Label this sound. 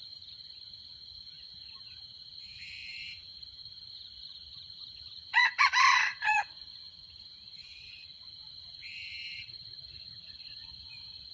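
rooster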